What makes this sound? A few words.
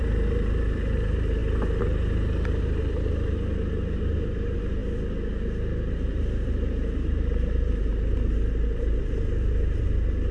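car engine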